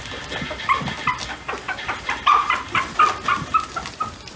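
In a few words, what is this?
puppy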